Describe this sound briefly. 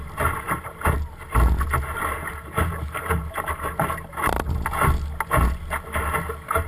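Choppy water slapping and splashing against the hull of an Optimist sailing dinghy under way, with wind buffeting the microphone and frequent short knocks.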